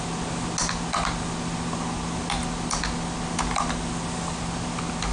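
Computer keyboard typing: scattered keystrokes, several in quick pairs, with short pauses between them.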